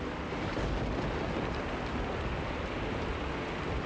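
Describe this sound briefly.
Steady rain falling.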